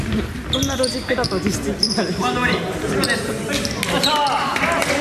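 A basketball bouncing on a wooden gym floor, over the voices and chatter of players on the court.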